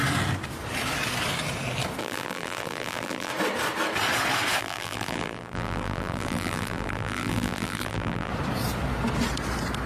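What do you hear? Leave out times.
Workshop sounds of wood being worked by hand.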